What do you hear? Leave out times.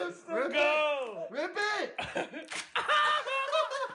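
Men laughing hard without words, with drawn-out strained cries from the man having his chest waxed.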